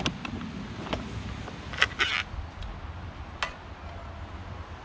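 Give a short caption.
Carp-fishing tackle being handled.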